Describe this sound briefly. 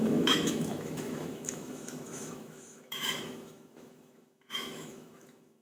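Close-up eating sounds of noodle soup.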